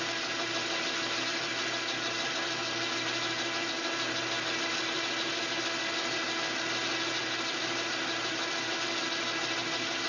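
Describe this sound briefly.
JET metal lathe running under power through a turning pass: a steady hiss with a whine of several steady tones from the gear drive.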